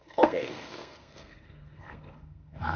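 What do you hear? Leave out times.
Handling noise: rustling as leather boots and their packing are moved about.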